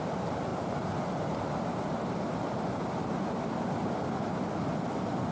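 Steady rushing roar of the whitewater rapids at Ristafallet, an even wash of water noise that neither rises nor falls.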